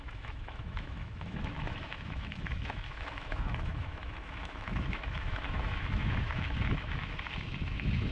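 Wind buffeting an action camera's microphone on a moving mountain bike, with a dense crackle of tyres running over gravel and loose stones on a trail; it gets louder about three and a half seconds in and again a couple of seconds later as the pace picks up.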